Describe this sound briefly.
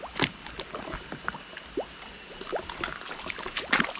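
Footsteps on the wooden plank deck of a rope suspension bridge: irregular light knocks and clicks, with a few faint short squeaks.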